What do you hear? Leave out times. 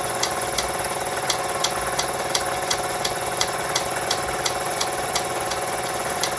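Jensen 25GR toy steam engine running steadily, belted to its model accessories, with a quick regular ticking and a steady whine from the running machinery.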